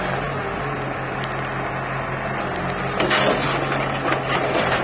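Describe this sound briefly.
Backhoe loader's diesel engine running steadily under load as the rear bucket digs soil and lifts it over a tractor trolley.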